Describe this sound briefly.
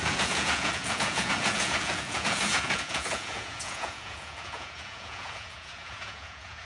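Passenger train passing behind a PHA-20 diesel-electric locomotive.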